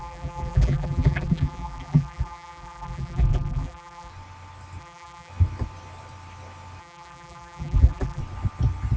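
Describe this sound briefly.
Low, muffled thumping and rumbling in irregular clusters with short quiet gaps, over a faint steady high tone.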